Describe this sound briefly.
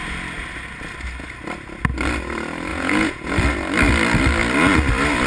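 Dirt bike engine revving up and down under load while climbing a rough, rocky trail, with frequent knocks and rattles from the bike jolting over the rocks.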